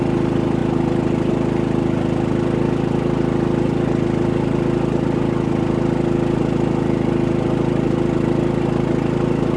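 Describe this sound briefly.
Harbor Freight Predator 3500 inverter generator's single-cylinder engine running steadily under a load of about 13 to 14 amps, around half its capacity, powering an RV air conditioner.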